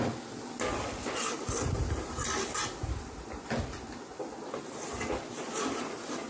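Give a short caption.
A metal skimmer clinks and scrapes against a metal kadhai in irregular knocks as fried bread slices are scooped out of hot oil, over a light steady sizzle of the oil.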